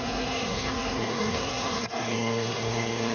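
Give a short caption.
Steady electrical hum made of several even tones.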